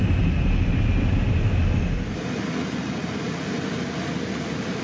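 Cabin noise of a de Havilland Canada Twin Otter's twin turboprops on landing: a loud, heavy low drone. About two seconds in it changes abruptly to a lighter, hissier rushing sound as the aircraft rolls along the runway.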